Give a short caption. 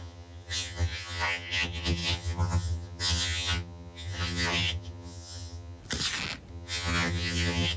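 Glossy photobook pages being turned and handled: a string of short, faint paper rustles and swishes with brief pauses between them.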